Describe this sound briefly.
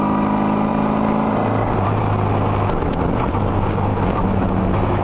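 Motorcycle engine running at road speed, heard from the rider's seat behind the fairing, with steady wind and road noise.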